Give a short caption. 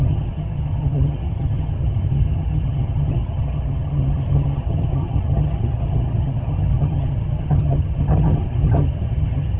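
Long-distance passenger train running on the rails, heard from inside the carriage.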